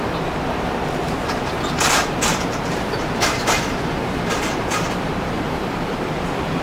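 Steady low hum of a parked Kintetsu train car's onboard equipment, heard from inside the car. A few brief, sharper noises come about one and a half, three, and four and a half seconds in.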